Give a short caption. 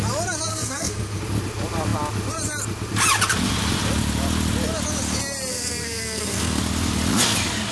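Inline-four motorcycle engine idling steadily, freshly started.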